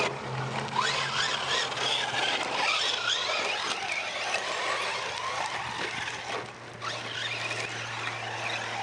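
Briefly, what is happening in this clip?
Thunder Tiger EB4 G3 RC truck's stock brushless electric motor whining, its pitch rising and falling again and again with throttle bursts, over the noise of its tyres churning gravel and dirt.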